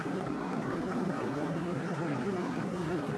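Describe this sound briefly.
Motorcycle engine running at a steady cruise, a constant drone under a rushing noise of wind on the head-mounted camera's microphone.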